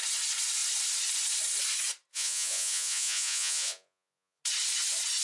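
Compressed-air blow gun blowing dust out of an electric polishing machine's motor armature, a loud hiss in four blasts: two long ones, then two short ones, each cut off sharply.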